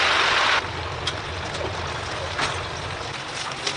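Hot oil in a deep fryer sizzling loudly around whole chickens in the frying basket, cutting off suddenly about half a second in. After that, a quieter background with a few light clicks and knocks.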